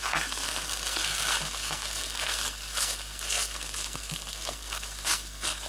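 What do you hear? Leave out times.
Dry dead leaves crackling and rustling as they are scooped up by hand and scattered over leaf litter, in irregular handfuls.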